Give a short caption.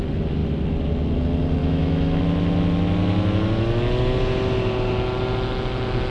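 Paramotor engine and propeller running in flight.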